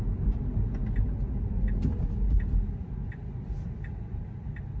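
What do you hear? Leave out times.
Low road rumble inside a Tesla's cabin while it drives.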